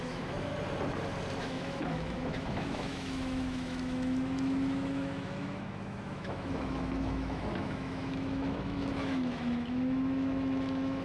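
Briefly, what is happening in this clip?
Cat 385C LME hydraulic excavator's Cat C18 diesel engine running steadily at working revs, its pitch sagging slightly and recovering as the hydraulics take load.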